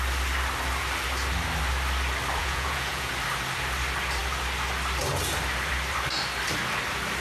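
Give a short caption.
Food sizzling as it fries in a wok over a gas burner, a steady hiss, with about three sharp clacks of a metal spatula striking the wok.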